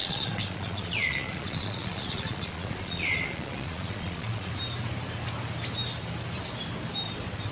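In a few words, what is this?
outdoor ambience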